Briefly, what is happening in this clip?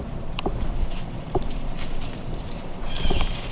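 Steady high-pitched drone of insects (crickets) in the woods. A few short chirps come through over it, and scattered clicks, knocks and rustles from the camera mount being handled.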